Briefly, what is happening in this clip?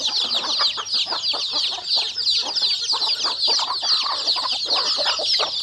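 Many young chicks peeping steadily, their high calls overlapping into a continuous chorus.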